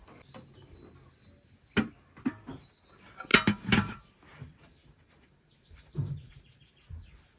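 A few sharp knocks and metallic clinks, loudest about three and a half seconds in, as the metal lid of a large steel pot is lifted and handled. Faint bird chirps sound in the background.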